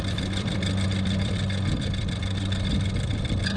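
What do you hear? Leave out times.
Electric anchor windlass running, paying out anchor chain.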